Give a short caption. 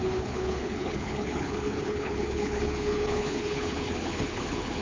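Tractor-driven mustard thresher running steadily while mustard stalks are fed into its drum: a loud, dense mechanical rumble.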